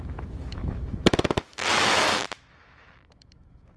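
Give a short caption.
Daytime fireworks cake (Red Apple Triumph Daytime Celebration, 500 g) firing shots one after another at uneven spacing.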